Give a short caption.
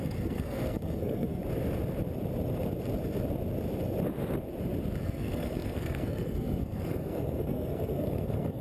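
Loud, steady wind rush on an action camera's microphone while skiing downhill, with the skis scraping on packed snow now and then.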